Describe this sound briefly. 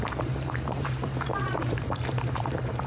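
A pot of milk and vermicelli boiling, its bubbles popping in quick, irregular succession over a steady low hum.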